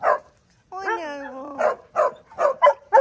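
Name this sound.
dog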